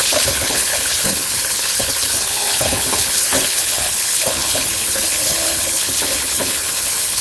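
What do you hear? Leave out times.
Sliced bell peppers and onions sizzling as they fry in a nonstick pan, steadily stirred and tossed with a wooden spatula that scrapes and ticks against the pan.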